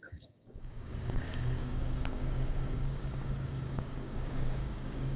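Insects chirping in a steady, high-pitched, fast-pulsing trill. A low hum joins about a second in, with a few faint clicks.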